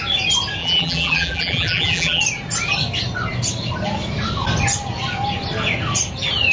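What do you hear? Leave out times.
Several caged songbirds chirping and twittering over one another, many short rising and falling whistled notes, with a steady low hum underneath.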